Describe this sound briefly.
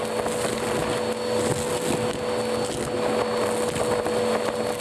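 Bissell upright vacuum cleaner running with a steady humming whine as it sucks up a heap of small debris, the bits crackling and rattling up the nozzle.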